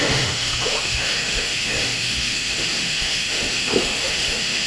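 Steady night chorus of insects with a fast, even ticking high up, broken by a few faint brief sounds and one soft knock about four seconds in.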